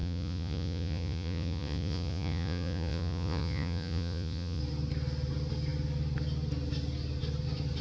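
A steady low engine hum, holding one pitch, like a motor running at idle.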